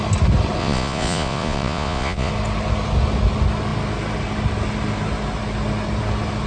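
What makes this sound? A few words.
hands handling parts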